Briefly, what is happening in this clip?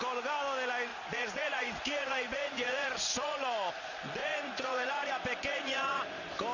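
A football commentator shouting 'gol' over and over in a rapid, excited chant, the long goal call of a Spanish-language broadcast.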